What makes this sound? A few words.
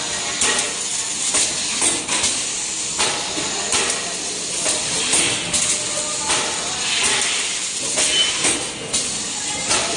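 packing machine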